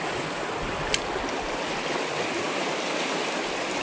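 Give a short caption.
Steady rush of a shallow, fast-flowing trout stream running over rocks.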